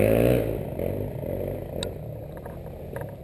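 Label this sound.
motorcycle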